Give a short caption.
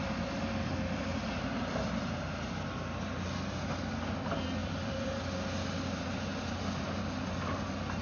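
Hyundai 220 crawler excavator's diesel engine running steadily, with scattered metal clanks and knocks from the machine at work.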